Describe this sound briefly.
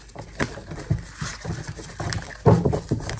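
A tarot deck shuffled by hand: cards rustling and clacking together, with several sharper taps.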